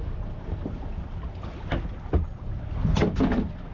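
Wind rumbling on the microphone over the sound of water around a drifting boat, with a few sharp knocks about halfway through and a louder bout of knocking and scuffling near the end.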